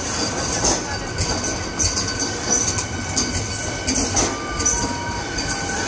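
Indian Railways Train 18 (Vande Bharat) electric trainset rolling slowly along a station platform: a steady rumble of wheels on rail with irregular clicks and a few short, thin wheel squeals about two-thirds of the way through.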